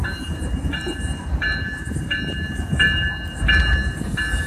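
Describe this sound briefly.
Norfolk Southern diesel locomotives moving slowly.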